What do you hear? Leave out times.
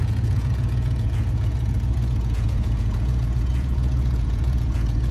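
Lifted pickup monster truck's engine running with a steady deep rumble as it crawls over a steep hill obstacle.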